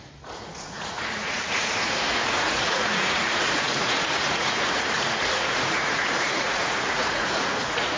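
A large congregation applauding: the clapping starts under half a second in, builds to full strength over the next second, then holds loud and steady.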